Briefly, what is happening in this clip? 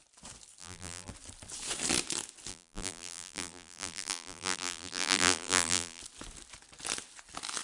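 A cardboard parcel being opened by hand: plastic wrapping crinkling, and packing tape and cardboard tearing, in irregular rustles and rips with a few short pauses.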